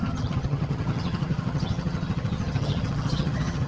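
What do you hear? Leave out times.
A vehicle engine running steadily, a low, evenly pulsing drone, with light clicks and rattles on top.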